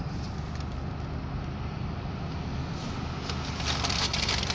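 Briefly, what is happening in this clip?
Car driving slowly, heard from inside the cabin: a steady low rumble of engine and tyres.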